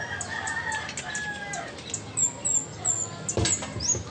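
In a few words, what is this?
rooster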